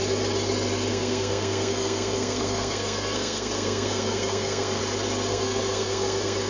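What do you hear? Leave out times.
Electric stone saw running steadily as it cuts through an agate nodule.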